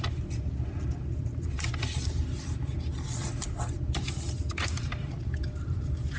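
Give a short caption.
A square of origami paper being folded and creased by hand: scattered soft crinkles and taps of paper under the fingers, over a low steady hum.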